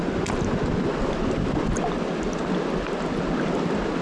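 River water running steadily over shallow gravel, with a faint tick about half a second in.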